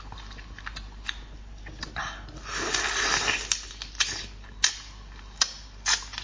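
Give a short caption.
Close-up mouth sounds of eating raw soy-marinated crab.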